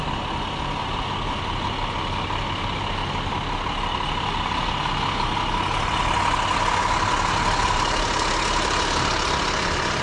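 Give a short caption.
City street traffic: vehicle engines rumbling steadily.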